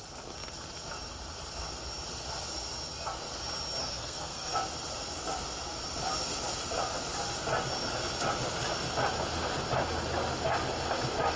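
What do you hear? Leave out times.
Steam locomotive and its passenger train passing, with a steady hiss and running noise that grows louder.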